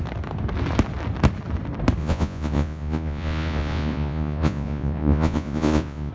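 Aerial fireworks shells bursting overhead in rapid, irregular succession: many sharp bangs, several a second.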